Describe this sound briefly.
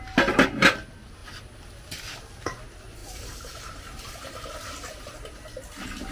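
Kitchen knife knocking on a wooden cutting board while chopping okra.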